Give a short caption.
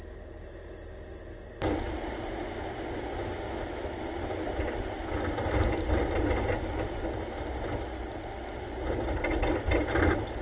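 Car driving on city streets, heard from outside on the hood: engine, road rumble and wind on the microphone, with irregular surges and rattles.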